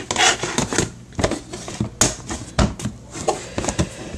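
Plastic reptile tubs being handled in a rack: a scattering of sharp, irregularly spaced clicks and knocks, with a brief rustle at the start.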